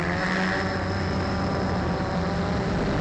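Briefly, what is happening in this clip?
Steady, loud hum of a small aircraft's motor and propeller heard from on board, its pitch wavering slightly up and down.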